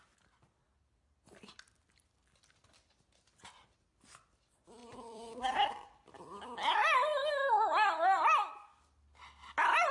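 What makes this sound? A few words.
dog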